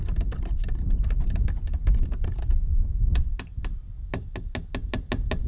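Metal shaft of a paddle mixer, turned by hand, clicking and knocking rapidly against the side of a plastic measuring cup while stirring a liquid mix, over a steady low rumble. The clicks come thick at first and then space out to about five a second in the second half.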